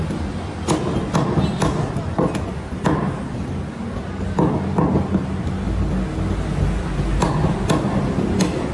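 Meat cleaver chopping goat meat on a round wooden chopping block: about ten sharp chops in uneven bunches, with short pauses between them.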